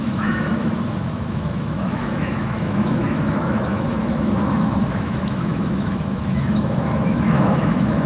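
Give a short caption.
A low steady background hum with soft, faint rustles of yarn and thread as a small crocheted piece is handled and hand-sewn with needle and thread.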